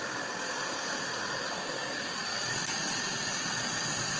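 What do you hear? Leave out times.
Handheld mini gas torch on a butane canister burning with a steady hiss while brazing a leaking copper tube of a window air conditioner.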